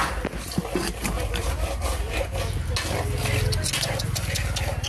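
Metal ladle stirring and scraping cooked rice in an aluminium pot, with repeated clicks and scrapes of metal on metal, over a steady low hum.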